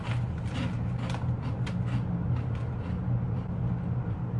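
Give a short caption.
A plastic wrapper crinkling as it is handled.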